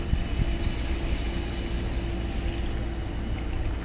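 Steady outdoor rumble and hiss, with a loud burst right at the start.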